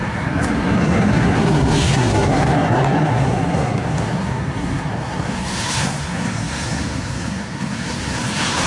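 Wind buffeting the microphone, swelling about one and a half seconds in, with three brief scratchy rustles of fingers digging in loose soil, near the start, in the middle and near the end.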